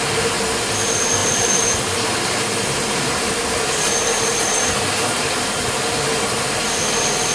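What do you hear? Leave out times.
CNC milling machine drilling with a 1/4-inch drill bit under coolant from a coolant ring. It makes a steady hum and hiss.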